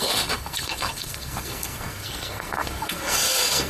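Fresh herb sprigs and lettuce leaves rustling and crinkling as they are picked and bundled by hand, with small crisp clicks and a louder crinkling rustle about three and a half seconds in.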